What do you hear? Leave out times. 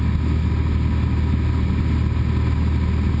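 Cessna 172's engine and propeller running steadily in flight, heard inside the cabin as a loud, even low drone.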